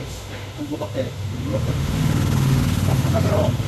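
A passing motor vehicle's engine, a low rumble that swells about two seconds in and eases off near the end, with people's voices murmuring faintly over it.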